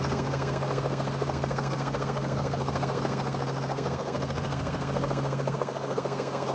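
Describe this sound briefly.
Light helicopter running on the ground: a steady engine hum under the rapid, even chop of the turning rotor blades.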